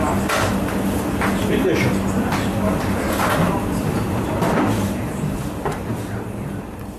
koeln, turkish snack bar
recorded june 20th, 2008.
project: "hasenbrot - a private sound diary"